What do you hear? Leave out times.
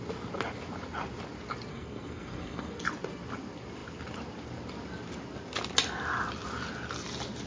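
A person biting and chewing a breaded, fried chicken coxinha, with soft crunches of the crust.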